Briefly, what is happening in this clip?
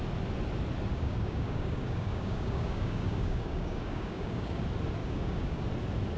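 Steady roar of a river spilling over a wide causeway weir: an even rush of white water with no breaks.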